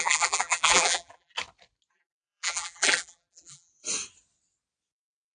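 Trading-card booster pack wrapper being torn open and crinkled: a dense crackling run in the first second, then a few short crinkles until about four seconds in.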